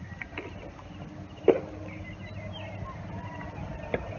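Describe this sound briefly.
Waves washing over a rocky reef flat make a low steady rumble. A few sharp knocks stand out.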